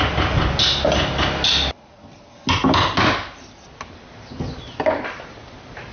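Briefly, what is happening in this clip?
Wooden knocks and handling clatter at a carver's workbench.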